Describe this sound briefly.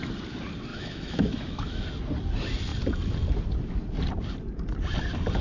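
Wind and water noise on a kayak's camera microphone.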